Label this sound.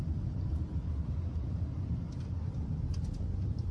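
car crash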